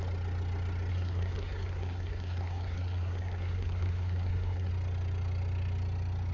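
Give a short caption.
Narrowboat engine idling steadily with a deep, even hum.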